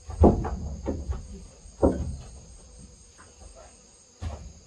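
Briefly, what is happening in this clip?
Insects chirping steadily in a high, even buzz.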